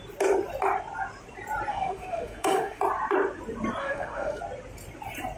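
A wooden baton knocks on the back of a long knife, driving the blade through giant trevally steaks into a wooden chopping block. There are about seven sharp knocks in three groups: two about half a second in, three around the middle, and two near the end. Voices murmur between them.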